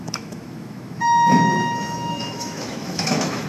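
A ThyssenKrupp elevator's call button clicks, then its arrival chime sounds once, a single ding that rings and fades over about a second and a half. Near the end a brief rush follows as the doors start to slide open.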